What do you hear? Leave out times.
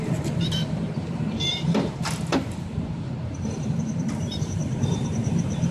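Steady low background rumble.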